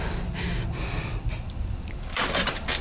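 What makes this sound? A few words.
room ambience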